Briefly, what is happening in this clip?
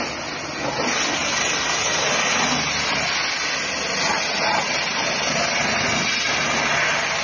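Pressure washer running steadily, its high-pressure water jet hissing as it blasts the tyre and wheel arch of a pickup truck, over a steady motor hum.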